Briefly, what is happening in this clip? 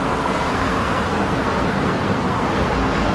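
Steady road traffic noise from a car driving through the intersection.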